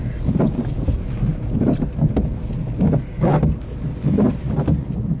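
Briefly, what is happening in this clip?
Car moving slowly, heard from inside the cabin.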